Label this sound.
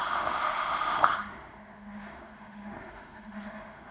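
gramophone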